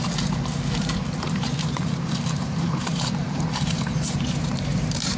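A Hereford bull biting and chewing chopped green stalks at a feed trough: scattered crisp crunches over a steady low rumble.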